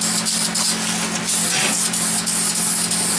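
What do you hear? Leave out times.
Aerosol spray-paint can spraying in short hissing bursts.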